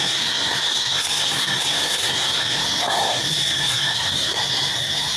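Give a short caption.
Steady high-pitched insect chorus droning without a break, with a few faint clicks.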